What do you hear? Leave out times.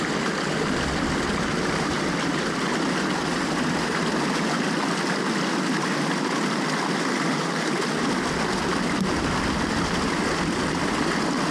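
Steady rush of a stream over rocks.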